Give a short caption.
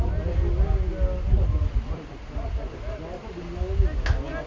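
Players' and onlookers' voices calling and shouting across an open football pitch, over wind rumble on the microphone.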